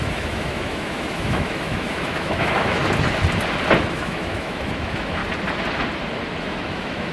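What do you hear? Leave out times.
Winter windstorm with heavy driving rain.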